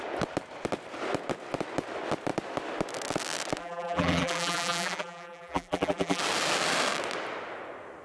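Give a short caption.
Fireworks going off: many sharp bangs and pops, some single and some in quick crackling strings.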